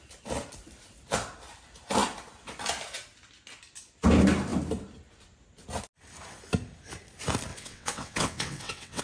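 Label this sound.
knocking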